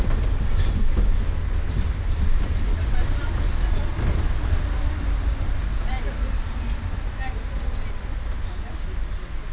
Binaural recording of a metro ride trip above ground with line 6 from Cambronne to Bir Hakeim.
Recorded with Soundman OKM on Sony PCM D100